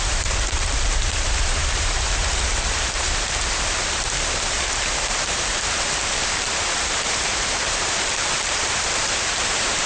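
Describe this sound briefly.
Steady rain falling, with scattered drops ticking.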